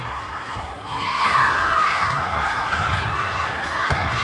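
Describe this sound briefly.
Girls' volleyball players and spectators shouting and cheering in an echoing gym as the set-winning point is scored.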